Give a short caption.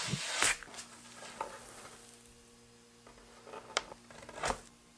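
Hands working hinged plywood panels: short rubbing and scraping sounds on the wood.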